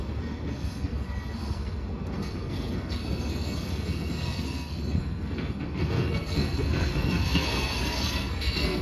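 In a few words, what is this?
freight train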